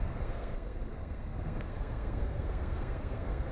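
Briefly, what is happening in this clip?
Bajaj Dominar 400 motorcycle running at road speed on a wet road: steady engine and tyre noise under heavy wind rumble on the microphone.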